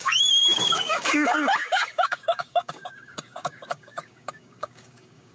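A short high-pitched squeal, then a run of laughter in quick pulses that dies away.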